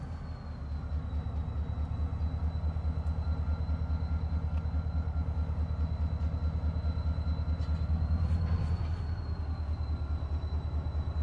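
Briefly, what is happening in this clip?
Diesel-electric freight locomotives running at low speed as the train approaches a grade crossing, with a steady low engine drone.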